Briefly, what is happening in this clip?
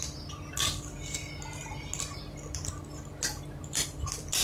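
Close-miked eating sounds.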